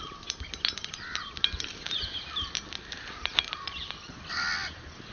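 Small birds chirping on and off, with scattered sharp crackles and clicks from the firewood fire burning under the griddle.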